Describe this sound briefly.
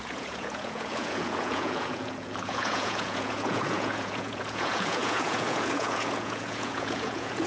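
Sea water washing and splashing over rocks at the tideline, swelling and easing in irregular surges, with trickling water between them.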